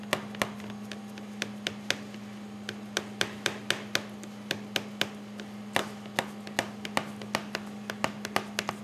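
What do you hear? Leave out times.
Fingertips dimpling oiled focaccia dough in a metal baking tray: a few scattered taps.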